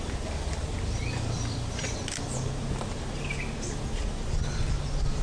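Outdoor street ambience: a steady low rumble with small birds chirping in the trees, and one sharp click about two seconds in, the shutter of a Sony A6000 camera firing.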